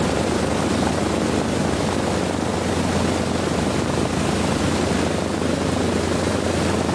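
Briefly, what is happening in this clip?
Wright R-3350 radial piston engines of a Lockheed Super Constellation running steadily on the ground, a loud unbroken propeller drone with a constant low hum. Three engines are turning; the number four engine is shut down because not enough fuel could be got to it to keep it running.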